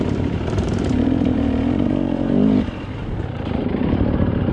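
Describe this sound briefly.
Enduro dirt bike engine revving up and down over and over as it rides a rough trail.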